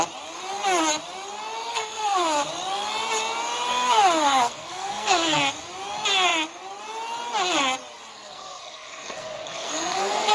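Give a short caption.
Electric hand planer cutting an overgrown draft horse hoof in repeated passes. Its motor whine rises and drops with each pass as the blades bite into the hoof, with short loud rasping bursts of cutting.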